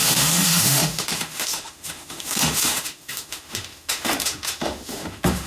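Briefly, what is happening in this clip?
Unpacking a boxed quail cage.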